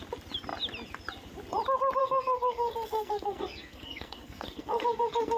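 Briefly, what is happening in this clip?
A chicken calling over and over.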